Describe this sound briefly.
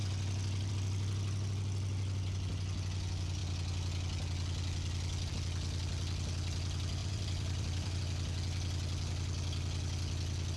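A 1976 Ford F600 dump truck's engine runs steadily at idle while the dump bed is raised by its hoist.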